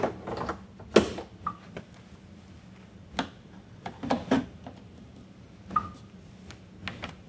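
Countertop espresso-prep handling: irregular knocks, clicks and scrapes of a tamper and portafilter being worked, then the portafilter locked into a Breville Bambino espresso machine and glass shot cups set beneath it. The sharpest knock comes about a second in, and two brief ringing pings stand out among the clicks.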